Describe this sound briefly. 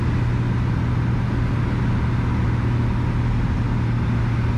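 Cabin noise of a single-engine piston light aircraft in flight: the engine and propeller drone steadily, loud and even, with a strong low hum.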